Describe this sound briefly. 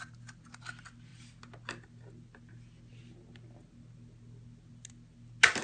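Hands squeezing and peeling Play-Doh off a small toy, with scattered small clicks and rustles from the plastic egg halves and the dough.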